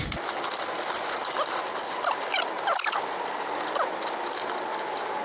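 Scissors snipping through a paper stencil sheet, with the paper crinkling and rustling under the hands: scattered small clicks and crinkles, the loudest about two and a half seconds in.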